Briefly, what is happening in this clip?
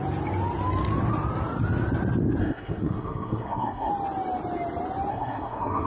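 A siren wailing.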